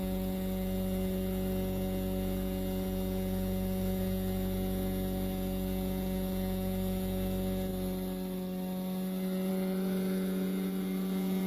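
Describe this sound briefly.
GMP Cricket radio-controlled model helicopter, its small glow engine running at a steady high buzzing pitch with the main rotor turning.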